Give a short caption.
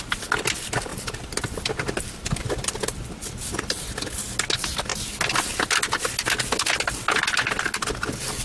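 Old, damaged polarizer film being peeled by hand off an LCD panel's glass plate, little by little: irregular crackling and ticking in clusters as the strong glue lets go.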